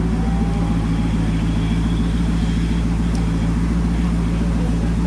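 Maserati GranTurismo's V8 engine idling steadily.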